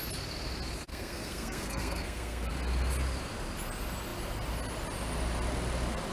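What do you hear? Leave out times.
City buses and cars passing on a wet street.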